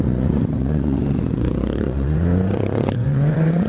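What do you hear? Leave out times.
Motorcycle engine idling.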